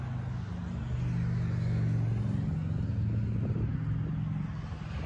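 A motor vehicle's engine running on the adjacent road as it passes, its low drone swelling about a second in and easing off near the end, over traffic and wind noise.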